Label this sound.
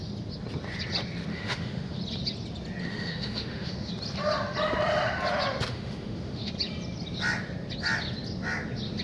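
rooster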